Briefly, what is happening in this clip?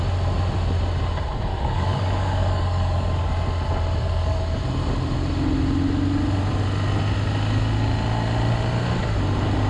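BMW R 1200 GS boxer-twin engine running while riding at road speed, mixed with steady wind and road noise; the engine note shifts in pitch a few times as the throttle changes.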